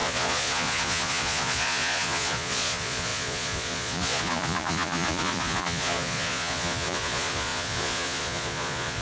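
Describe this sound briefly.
A high-pressure washer jet hisses steadily as it sprays water over a motorcycle's underside and wheels.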